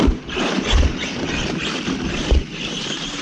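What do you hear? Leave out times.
Electric motor of an Arrma Senton RC truck whining steadily as it drives across snow.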